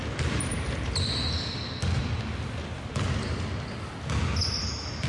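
A basketball bouncing on an indoor court floor with dull thuds about once a second, among several short, high-pitched squeaks of sneakers on the court.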